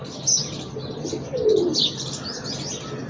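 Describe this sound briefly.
Small birds chirping and tweeting over and over.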